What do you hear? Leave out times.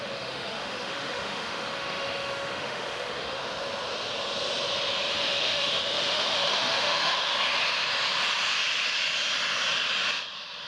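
Embraer E-190 jet's twin GE CF34 turbofan engines running as the airliner rolls along the runway.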